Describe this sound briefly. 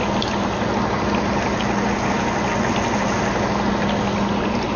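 Small HHO (oxyhydrogen) torch burning with a steady hiss as its flame heats a piece of lava rock red-hot, over a trickling, bubbling sound and a low steady hum.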